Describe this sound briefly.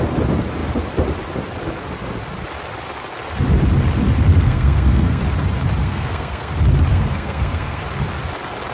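Thunderstorm.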